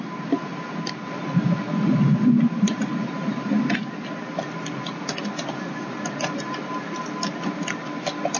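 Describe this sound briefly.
Computer keyboard typing: quick, irregular key clicks over a steady electrical hum.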